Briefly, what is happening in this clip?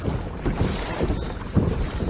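Wind buffeting the camera microphone in irregular low rumbles, with water washing against a kayak's hull at sea.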